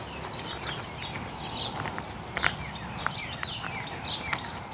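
Birds chirping in the surrounding trees, short high calls in quick irregular succession, with a few sharp crunches of footsteps on a gravel path.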